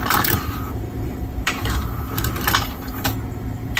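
Light, irregular clicks of the Pioneer T-1100 cassette deck's front-panel pushbuttons being pressed, about eight in all, a few in quick succession near the start and a pair about two and a half seconds in, over a faint steady hum.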